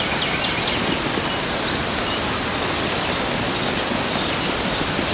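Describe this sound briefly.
A sneaker burning in an open fire: a steady rush of flame with a few faint crackles and pops.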